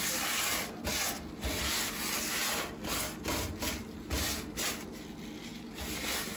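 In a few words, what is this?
scrubbing sponge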